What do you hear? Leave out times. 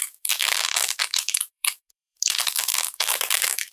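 Hook-and-loop (Velcro) fastener being ripped apart again and again close to the microphone.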